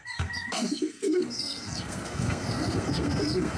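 Small birds chirping in quick falling notes over the low cooing of doves, with a few knocks near the start.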